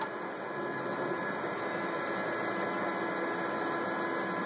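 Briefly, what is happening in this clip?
Taiyo Seiki 4T lathe running: a steady mechanical hum from the motor and headstock gearing.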